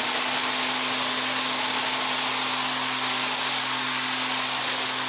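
Ryobi 1500 PSI battery-powered pressure washer spraying concrete through its 15-degree nozzle in regular, non-boost mode: a steady hiss of the water jet over an even hum from the pump motor.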